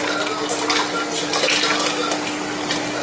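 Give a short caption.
A thin flour-and-water mixture poured from a bowl into a pot of simmering harira soup while a wooden spoon stirs it: a faint liquid trickle with a few light taps of the spoon, over a steady low hum.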